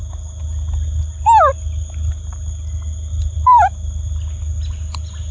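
Two short cooing calls from a young macaque, about two seconds apart, each sliding down in pitch, over a faint steady high hum.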